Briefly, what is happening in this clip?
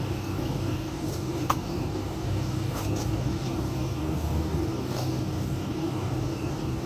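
Steady low hum of an idling vehicle engine, with a few faint clicks over it.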